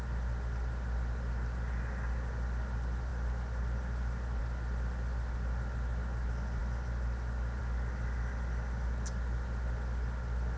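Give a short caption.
Steady low hum with a faint higher tone above it, unchanging throughout, with a few faint ticks.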